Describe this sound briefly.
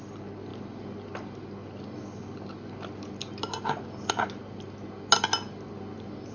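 Metal spoon clinking and scraping against a ceramic bowl while macaroni salad is scooped up. Scattered sharp clinks.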